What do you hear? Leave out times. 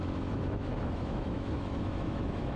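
Motorcycle riding at a steady speed: heavy wind buffeting on the microphone over the even drone of the engine.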